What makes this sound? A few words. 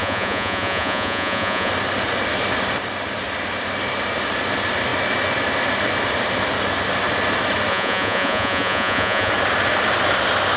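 combine harvester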